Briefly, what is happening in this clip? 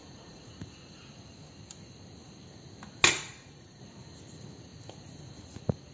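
Metal spoon working melted white chocolate out of a stainless steel bowl.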